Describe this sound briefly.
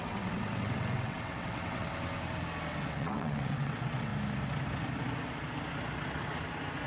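John Deere 5085E tractor's turbocharged four-cylinder diesel engine running steadily as the tractor is driven.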